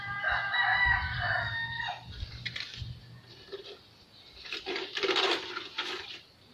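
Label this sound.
rooster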